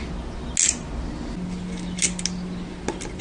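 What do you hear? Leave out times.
Small metal clicks and ticks of steel tweezers working against the platter and head arm of an opened laptop hard drive.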